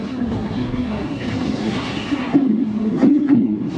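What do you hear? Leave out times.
Norfolk & Western J-class steam locomotive No. 611 pulling in beneath the bridge.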